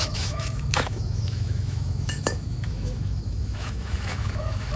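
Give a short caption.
Chickens clucking in short, repeated calls, mixed with scattered sharp clicks and taps over a steady low rumble.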